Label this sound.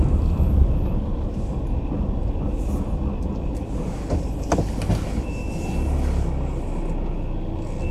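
car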